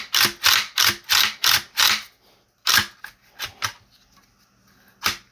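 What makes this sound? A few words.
scratching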